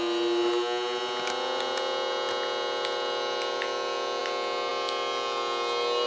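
VERYMODEL AP-18 vacuum sealer's pump running on the dry setting, drawing the air out of a bag of chicken wings: a steady hum whose pitch rises slightly about a second in, with a few faint ticks.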